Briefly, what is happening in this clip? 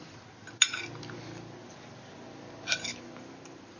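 Close-up eating: a spoon and fork clink and scrape on a ceramic plate, amid close chewing of rice and tocino.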